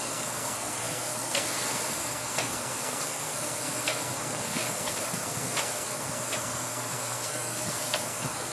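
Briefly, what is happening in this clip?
Steady drone of a pilot boat's engines heard from inside the wheelhouse, with a faint steady hum under it. About eight brief sharp ticks come at irregular moments.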